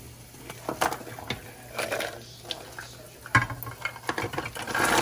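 Jackfruit seeds tipped from a plastic dish into a pot of boiling water: scattered light knocks at first, a sharp knock about three and a half seconds in, then a quick run of plops and splashes as the seeds slide into the water near the end.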